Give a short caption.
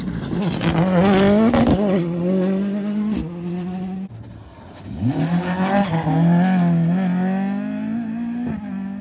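Ford Fiesta rally car engine revving hard at stage speed, its pitch climbing and dropping again and again through gear changes and lifts.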